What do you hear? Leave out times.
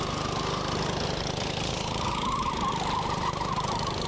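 Small petrol engine of a go-kart running under load, its engine note rising and falling several times as it is throttled.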